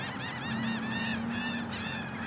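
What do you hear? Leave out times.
A large flock of birds calling continuously, many short overlapping calls at once.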